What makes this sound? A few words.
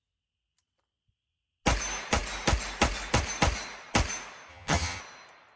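carbine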